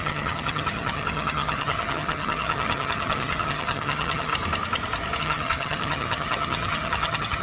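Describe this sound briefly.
Kubota tractor's diesel engine running steadily while plowing.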